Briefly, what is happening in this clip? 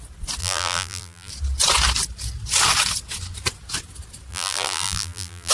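Gritty potting mix being tipped from a small pot into a terracotta pot and pressed down by hand.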